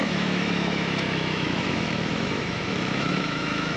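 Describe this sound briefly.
Honda CRF300L's single-cylinder four-stroke engine running under way off-road, its pitch climbing and falling again several times as the rider accelerates and changes gear.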